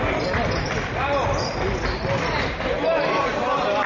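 Basketball game on a wooden gym court: the ball bouncing on the floor and sneakers squeaking in short rising-and-falling chirps, about a second in and again near three seconds, with voices of players and spectators throughout.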